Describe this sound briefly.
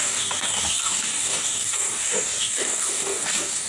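Two children eating crunchy Kurkure corn snacks straight off a tabletop with their mouths. They make faint, irregular crunching, lip and breathing noises with many small clicks.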